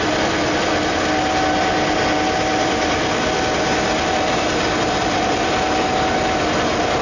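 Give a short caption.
Norfolk Southern diesel locomotives passing close by, their diesel engines running with a steady, loud drone over the rumble of the moving train.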